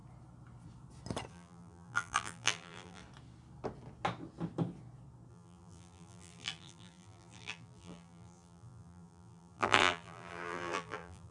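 Fingertips poking and pressing sticky slime, giving sharp wet clicks and small pops in short clusters. The loudest comes about nine and a half seconds in, followed by a longer crackling squish.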